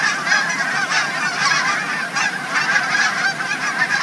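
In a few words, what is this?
geese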